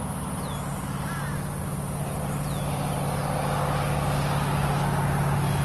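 A steady low motor hum, growing slightly louder toward the end, with a constant high hiss and a few faint, short, falling chirps from birds.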